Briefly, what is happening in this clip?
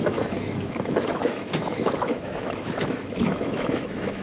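Footsteps on a floating pontoon with carried fishing rods and gear knocking and clicking, irregular short knocks over a steady hiss.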